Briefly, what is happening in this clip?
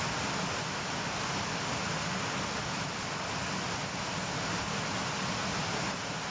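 Water pouring over a low concrete river weir: a steady rushing noise that never lets up.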